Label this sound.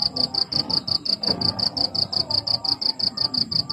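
cricket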